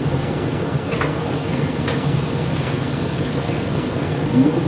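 Asparagus cooking in a pan on a gas stove, a steady hiss, with a few faint clinks and a brief scrape of a utensil stirring in the pan, the loudest about four and a half seconds in.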